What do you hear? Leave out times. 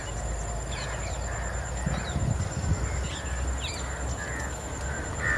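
Crows cawing repeatedly in short calls, over low rustling and cracking of vegetation as a wild Asian elephant feeds in the bushes.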